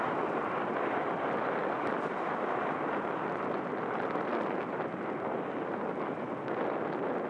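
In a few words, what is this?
jet engine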